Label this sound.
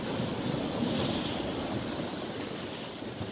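surf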